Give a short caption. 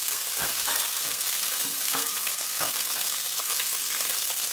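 Cubes of tail fat sizzling steadily as they fry in a hot non-stick pan, stirred with a wooden spatula that knocks against the pan a few times.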